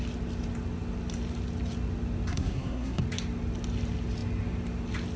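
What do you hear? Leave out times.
Very sticky homemade glue slime being stretched and pulled by hand, giving a few faint clicks and sticky pops over a steady low hum.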